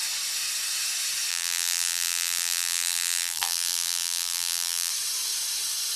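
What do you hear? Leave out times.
Copper pipe pieces and metal tools clink and knock on a workbench.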